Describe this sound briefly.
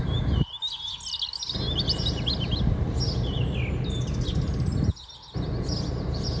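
Small birds chirping, with a few brief gaps.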